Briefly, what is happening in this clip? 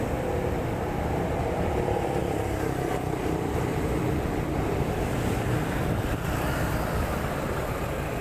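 Riding on a motorized two-wheeler: steady engine and road noise.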